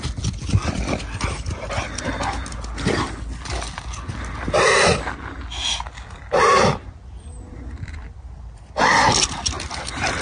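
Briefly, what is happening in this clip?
Hooves of a horse and donkey and the paws of a running Boxer dog thudding and clip-clopping on the ground in an irregular patter.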